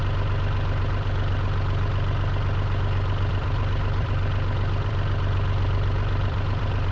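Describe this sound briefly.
John Deere utility tractor's diesel engine idling steadily.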